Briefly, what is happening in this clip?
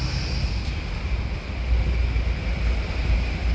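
Steady outdoor background noise: a low, fluctuating rumble with a faint steady high-pitched drone over it.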